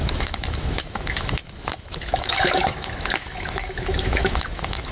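Whiskey poured from a glass bottle into an enamel camp mug: a steady trickle of liquid with scattered sharp clicks.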